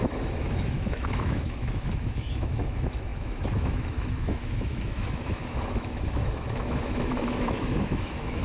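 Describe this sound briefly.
Wind buffeting the microphone while a mountain bike rides fast down a dirt trail, its tyres rumbling over the ground in a steady, loud rush.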